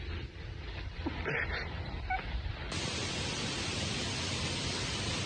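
Outdoor ambience: a low wind rumble with one short vocal exclamation about one and a half seconds in, then, after an abrupt cut about two and a half seconds in, a steady even hiss.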